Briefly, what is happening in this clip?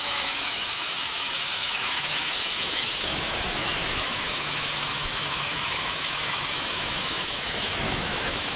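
Electric angle grinder with a thin disc cutting into a steel plate: a steady, unbroken metal-grinding hiss.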